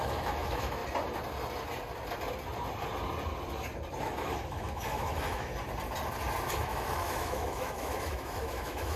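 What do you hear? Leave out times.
Freight train of covered hopper cars rolling slowly past: a steady rumble of steel wheels on rail, with scattered sharp clicks and knocks from the wheels and cars.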